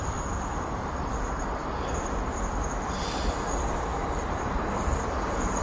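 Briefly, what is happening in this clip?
Train approaching from a distance: a faint low rumble that grows slowly louder, with a thin steady high-pitched whine over it.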